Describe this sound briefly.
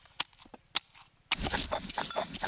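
Spices being ground by hand on a stone slab with a grinding stone.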